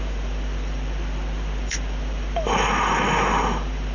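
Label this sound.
side cutters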